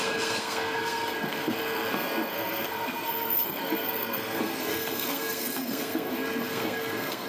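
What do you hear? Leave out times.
Japanese railway crossing alarm ringing its repeating bell at a steady pace.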